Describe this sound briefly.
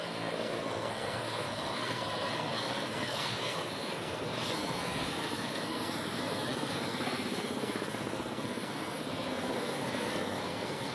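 Mi-17-type military helicopter hovering low over the water, its rotors and turbine engines making a loud, steady noise that does not let up.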